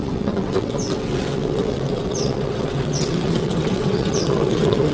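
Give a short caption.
Small 12 V battery-electric 5-inch gauge shunter locomotive running along the track toward the listener, its electric motor drive humming with the wheels rolling on steel rail. It grows louder as it approaches.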